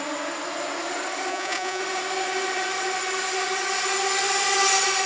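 Kyosho Fazer FXX RC car's small nitro engine and its aftermarket exhaust, revving up in pitch over the first couple of seconds and then holding a high, steady scream at speed, growing louder near the end.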